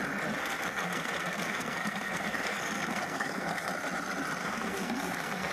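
Vitamix Ascent A2500 blender starting up on its smoothie program and running steadily at speed, blending frozen broccoli and spinach with ice cubes and plant milk.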